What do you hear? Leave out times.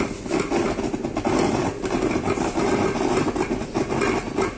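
A Midea MG-GP06B mini rice cooker boiling hard: a dense run of small pops and crackles over a steady low rush as bubbles and starchy foam burst under its glass lid.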